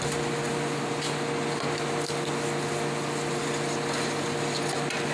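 Scattered light clicks and taps of hands working on the plastic factory airbox and intake hose of a Porsche 996, over a steady low hum.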